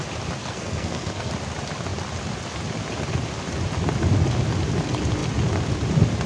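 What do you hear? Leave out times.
Heavy tropical rain falling steadily, a dense even hiss.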